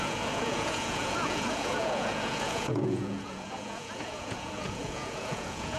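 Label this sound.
taiko drum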